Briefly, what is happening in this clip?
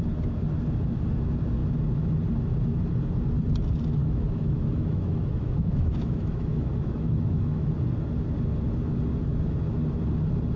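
Car driving at a steady speed, heard from inside the cabin: a steady low rumble of engine and tyres on the road.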